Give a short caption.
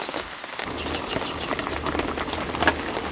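Steady rain falling, with many single drops ticking on a surface.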